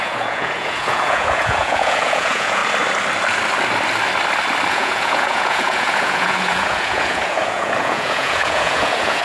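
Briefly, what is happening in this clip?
Water gushing steadily from the open end of a borehole pump's discharge pipe and splashing across the ground. The pump is a 110 kW VALERGON submersible delivering its full flow.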